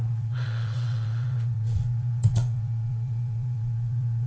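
A steady low electrical hum, with a soft hiss about half a second in and a couple of sharp computer-mouse clicks about two and a half seconds in.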